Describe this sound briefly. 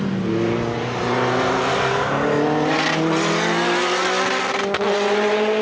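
Turbocharged four-cylinder engine of a tuned, roughly 500 hp Lancia Delta Integrale 16v accelerating hard on track. Its pitch climbs repeatedly and drops back at each gear change.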